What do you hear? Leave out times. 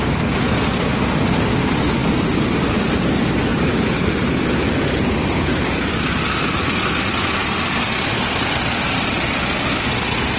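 Combine harvester running steadily while harvesting grain: a loud, unbroken din of engine and threshing machinery.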